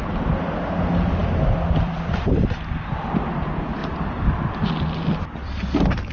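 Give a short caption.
Wind buffeting the microphone.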